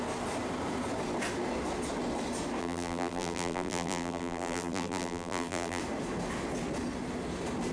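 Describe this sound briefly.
Passenger train running through a rock tunnel, heard from an open-air coach: a steady, loud rumble of wheels on rail with scattered sharp clicks.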